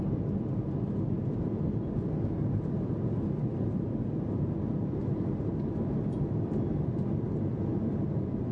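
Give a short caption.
Steady low rumble of an Airbus A320's engines and wheels, heard inside the cabin as the airliner rolls along the runway after touchdown, with a faint steady tone over it.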